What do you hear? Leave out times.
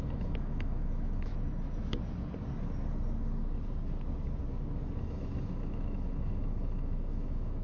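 Diesel railcar running along the line: a steady rumble of engine and wheels on rails, with a faint high whine that comes and goes and a few light clicks.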